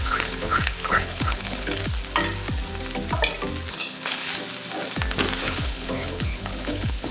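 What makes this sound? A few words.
frying pan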